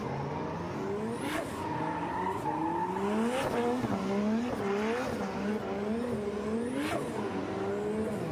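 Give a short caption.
A racing engine revving hard over and over.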